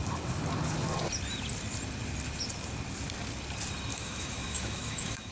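Large flock of migratory birds in flight: scattered faint chirps and ticks over a steady hiss, with one sharp click near the end.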